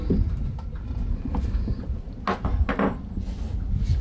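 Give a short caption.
Metal tools clinking and knocking against fittings during a seawater tap repair. There are a few scattered knocks.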